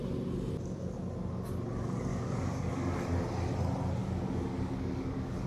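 Ride-on lawn tractor collecting fallen leaves, its engine running steadily, with a rushing hiss that swells about halfway through.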